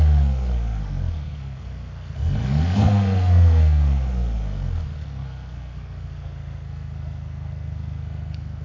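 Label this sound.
car exhaust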